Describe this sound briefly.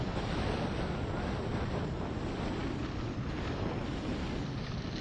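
Skis running fast down a slope of packed snow: loud wind noise buffeting the action-camera microphone.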